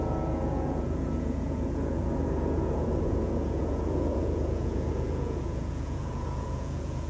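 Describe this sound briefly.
GE Evolution-series (GEVO) diesel locomotive, a GE ES44DC, working under load as it departs, its engine giving a low, steady chug.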